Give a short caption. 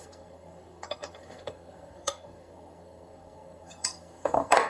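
Steel Allen key clicking and clinking against a billet aluminum starter bracket and adapter plate as its bolts are turned, in scattered light taps.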